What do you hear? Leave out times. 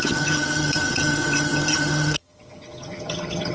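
A metal spoon clinking and scraping in a metal pan of rice and chicken as it is stirred, in scattered sharp clicks over a steady hum.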